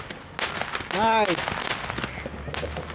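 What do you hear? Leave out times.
Aerial fireworks going off.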